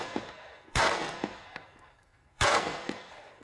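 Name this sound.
gunshot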